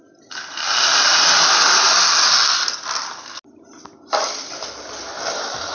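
Plastic toy vehicles pushed along a hard floor: a loud rolling noise of their wheels for a couple of seconds, which cuts off abruptly and then resumes more quietly about a second later.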